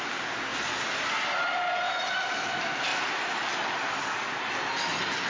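Ice hockey rink ambience: a steady rumbling wash of arena noise, with faint distant shouts from players and spectators.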